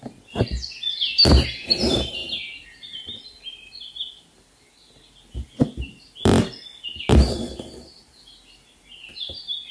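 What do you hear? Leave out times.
Hand-embroidery needle and thread pulled through fabric stretched taut in a hoop.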